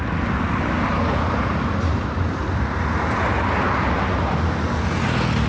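Road traffic going by: a steady rush of tyre and engine noise from passing vehicles, swelling as one passes close about five seconds in.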